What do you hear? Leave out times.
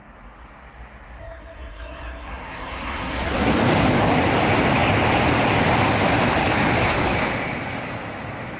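E5 series Shinkansen passing through a station at high speed without stopping.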